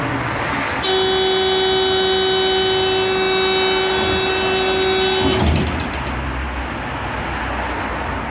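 Tatra T5C5 tram's door-closing warning buzzer, sounding one steady high tone for about four and a half seconds from about half a second in. As it stops there is a low thump as the doors shut, over the tram's steady running hum.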